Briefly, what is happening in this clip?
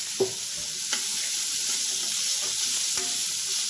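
Chopped capsicum, carrot and green chillies sizzling in oil in a non-stick pan while a metal spatula stirs them, with a few sharp scraping taps of the spatula on the pan.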